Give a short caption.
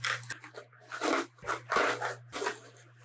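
Bubble wrap crinkling and rustling in irregular bursts as it is cut open with a folding knife and pulled off a megaphone.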